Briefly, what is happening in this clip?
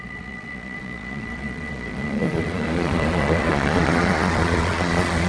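LINT 41 diesel multiple unit passing over a level crossing.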